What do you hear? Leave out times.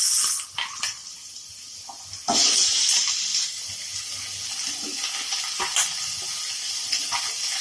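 Steamed cauliflower florets going into a hot kadai with a little oil and sizzling.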